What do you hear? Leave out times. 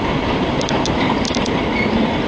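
Narrow-gauge steam locomotive running slowly past with its wagon, a steady rumble of wheels on track.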